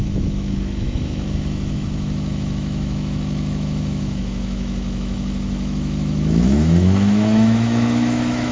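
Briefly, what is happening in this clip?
1984 Volkswagen Scirocco's eight-valve four-cylinder engine breathing through aftermarket headers, a cat-back system and a Magnaflow open muffler.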